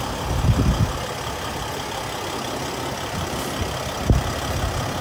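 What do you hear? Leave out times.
Mercedes-Benz Sprinter 519 CDI diesel engine idling steadily.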